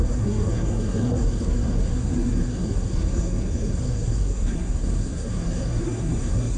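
A streetcar running along its track, heard from inside the operator's cab: a steady rumble of wheels and motors with a faint high whine above it.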